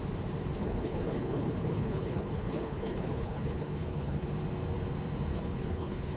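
Airbus A320's IAE V2500 turbofan engines heard from inside the cabin, running steadily as the airliner taxis onto the runway: an even low rumble with a constant faint hum above it.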